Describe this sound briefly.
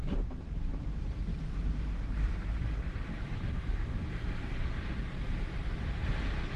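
Storm wind gusting and heavy rain, heard from inside a moving car over its engine and road noise, with wind buffeting the microphone.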